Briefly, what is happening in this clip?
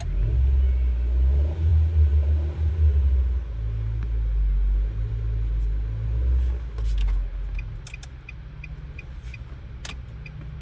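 Nissan March engine starting and running at a high idle.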